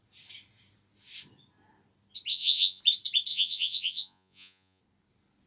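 A small songbird singing: two faint short calls, then a loud, fast trill of rapidly repeated falling chirps lasting about two seconds.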